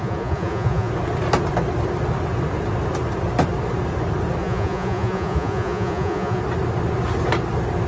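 Travel trailer's rooftop air conditioner running, a steady rush of blowing air over a low hum. A few sharp plastic clicks, about a second in, about three seconds in and more faintly near the end, as the filter grilles of its ceiling assembly are pulled off.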